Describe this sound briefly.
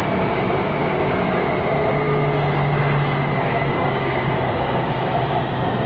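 Elevated Bangkok BTS Skytrain heard from inside the car while running.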